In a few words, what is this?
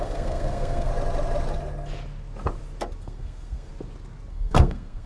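garage door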